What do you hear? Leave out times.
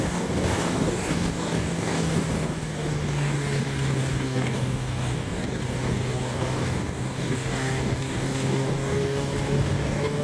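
Motorcycle engine running under way, its note rising slowly several times as it accelerates and dropping back between, over steady wind rush.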